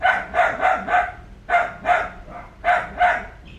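An animal calling over and over: loud, short, yelping calls in quick runs of two to five, with brief gaps between the runs.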